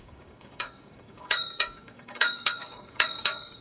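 Metal clinking: rapid, irregular sharp strikes, a few a second, starting about a second in, each ringing briefly at the same bright pitches.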